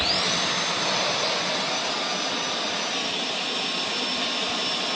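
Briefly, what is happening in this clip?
The battery-powered electric fan of a PIEPS JetForce avalanche airbag starts abruptly and runs in reverse, sucking the air back out of the inflated airbag so that a buried skier would have an air pocket. It makes a steady high whine over rushing air.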